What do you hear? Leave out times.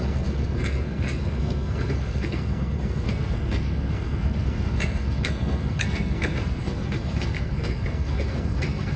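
Diesel-hauled freight train passing close by: a steady heavy rumble with wheels clicking over the rail joints.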